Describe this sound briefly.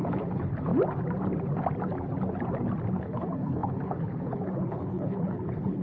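Aquarium equipment humming steadily, with a continuous crackle of bubbling water over it.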